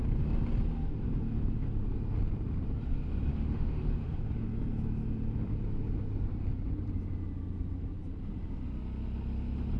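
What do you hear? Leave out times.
Suzuki V-Strom DL650 XT's V-twin engine running on the move, its pitch rising and falling again and again as the revs change.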